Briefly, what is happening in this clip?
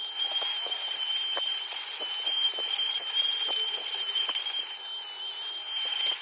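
USB-powered mini vacuum cleaner switching on and running.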